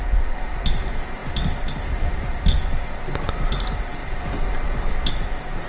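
Computer mouse clicks, about six of them at irregular intervals, over a steady low background hum.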